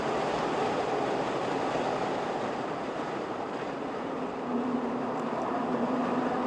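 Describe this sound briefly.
Car engine with tyre and wind noise heard from inside the cabin while driving hard on a race circuit.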